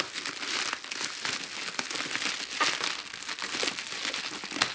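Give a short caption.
Plastic bubble wrap crinkling and rustling as it is cut with scissors and pulled off a cardboard figurine box, with many small crackles and snaps.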